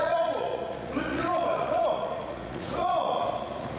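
Wordless voice sounds that rise and fall in pitch, several times over, during close grappling on a mat.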